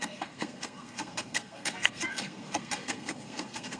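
Kitchen knife chopping lemongrass on a wooden cutting board: quick, even knocks of the blade on the board, about five a second.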